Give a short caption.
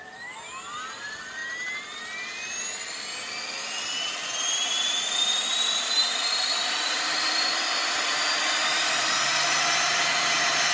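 Large radio-controlled model helicopter spooling up.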